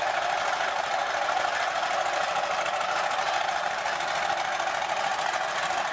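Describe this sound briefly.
A tank's engine running steadily at idle, an even, unbroken engine drone.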